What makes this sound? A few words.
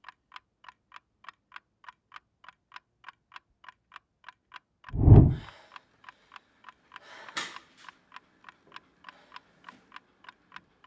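clock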